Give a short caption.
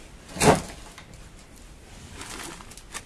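Plastic wrapping and cardboard packaging of a model kit being handled and unpacked, crinkling and rustling.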